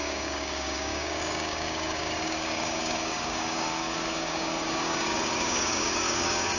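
Chainsaw engine running steadily at an even pitch, with a couple of sharp knocks near the end.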